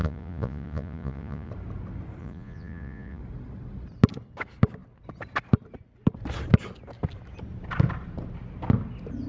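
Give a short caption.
Basketball being dribbled and bounced on an asphalt court.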